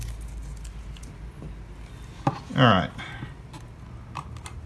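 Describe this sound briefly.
Gloved hands handling and opening a small black plastic enclosure: scattered plastic clicks and knocks.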